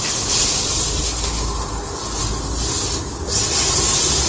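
Pork chops and mushrooms sizzling on an electric tabletop grill plate, a steady quiet hiss.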